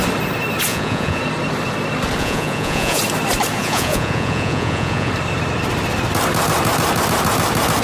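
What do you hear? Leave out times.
Automatic gunfire.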